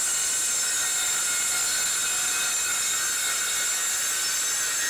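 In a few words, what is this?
power saw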